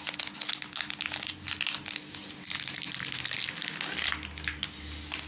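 Thin clear plastic bag crinkling and crackling as a stick is slid out of it by hand, busiest for about four seconds and then dying down.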